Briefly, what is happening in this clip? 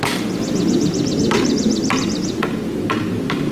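A basketball bouncing on hard ground.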